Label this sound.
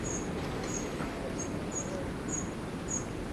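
animal chirp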